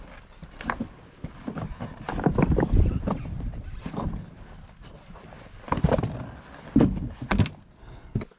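Footsteps with irregular scuffs, knocks and thuds, with no engine running. The loudest thud comes about three-quarters of the way through.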